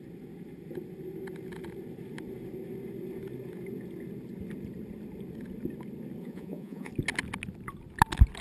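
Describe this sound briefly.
A camera in its housing on a lampara net: a muffled low rumble underwater.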